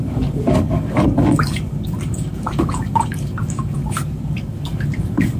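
Water trickling and dripping down a small vivarium waterfall, over a low steady hum. Several knocks and scrapes about a second in and one sharp knock near the end as the rock section of the waterfall is handled and lifted.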